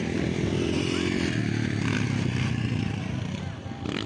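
Dirt bikes' engines running and revving out on the motocross track, more than one machine at once, with the pitch shifting as they work through the course. A short knock sounds near the end.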